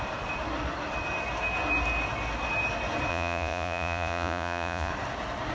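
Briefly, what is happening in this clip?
G-scale model train, a small steam locomotive hauling log cars, running along garden track.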